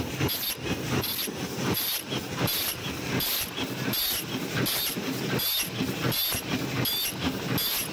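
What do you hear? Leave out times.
OCM12 paper cup making machine running, forming 12 oz cups.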